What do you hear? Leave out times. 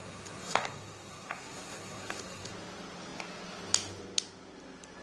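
Scattered sharp clicks and taps from handling small objects, about seven in all, over a steady low hum.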